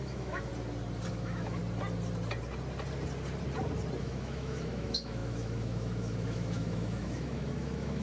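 Heavy machinery engine idling steadily, with a few light metallic clicks.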